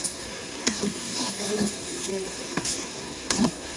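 A slotted spatula stirring a dry jackfruit and potato sabzi in a kadhai, scraping and clicking against the pan at irregular intervals about once a second.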